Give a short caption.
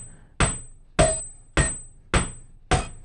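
Flat face of a forging hammer striking a copper bar on a steel anvil.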